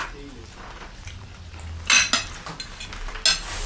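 Metal cutlery clinking on ceramic dinner plates while people eat, with two sharp clinks about halfway through and again a little over a second later.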